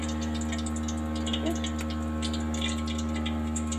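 Steady electrical hum made of several held tones, with faint soft taps and scrapes as dough rounds are pressed by hand on a wooden board.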